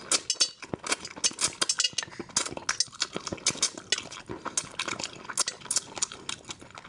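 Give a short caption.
Close-miked chewing of gelatinous spicy soft-shell turtle: a steady stream of wet smacking and sharp sticky clicks from the mouth, with no words.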